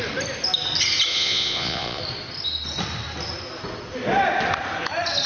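Basketball being dribbled on a wooden gym floor during live play, with high sneaker squeaks and players' shouts, all echoing in the large hall.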